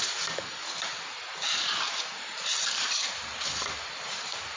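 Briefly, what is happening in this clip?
Steel putty knife scraping and clicking against a hawk board and the wall while spreading wall putty, a long run of short irregular scrapes and taps.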